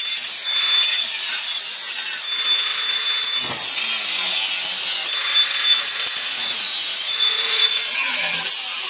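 Angle grinder cutting into an exhaust pipe along a marked line: a steady hissing grind with a thin high whine that comes and goes several times.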